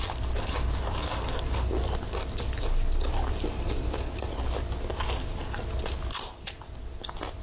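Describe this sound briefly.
Crunchy bites and chewing of crispy hawawshi, Egyptian meat-stuffed baked flatbread: a steady run of crackly crunches.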